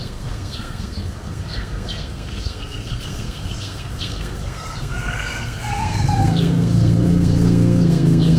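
Birds calling over street background, with a pitched call about five seconds in. A low hum swells over the last few seconds and becomes the loudest sound.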